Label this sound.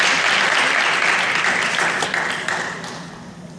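applause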